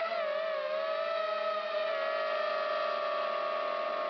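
Camera drone's motors and propellers running, reaching full speed right at the start, then a steady whine with a few pitches that waver slightly as it lifts off the snow and hovers.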